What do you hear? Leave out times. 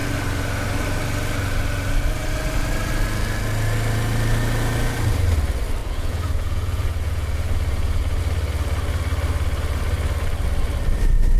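Kawasaki Z400 motorcycle's parallel-twin engine running under way.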